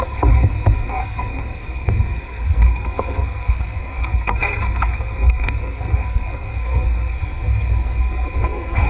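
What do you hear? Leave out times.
Water rushing along the hull of a Melges 24 keelboat under sail, with wind rumbling on the microphone and scattered short knocks.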